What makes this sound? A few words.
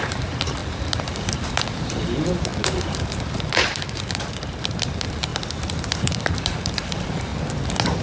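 campfire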